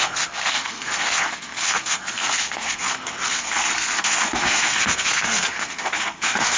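Boxing gloves smacking and feet scuffing and crunching in snow during sparring, with a few sharper thuds in the second half.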